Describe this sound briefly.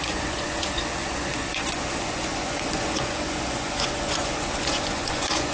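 Small irregular clicks and taps of fingers and plastic as an SD card is worked into a USB card reader's slot, over a steady low hum.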